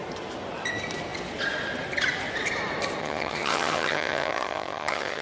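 Badminton rally in a large hall: sharp smacks of rackets hitting the shuttlecock, with shoes squeaking on the court floor and crowd voices behind.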